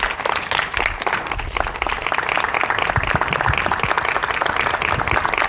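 A small audience applauding: many hands clapping in a dense, irregular stream of claps.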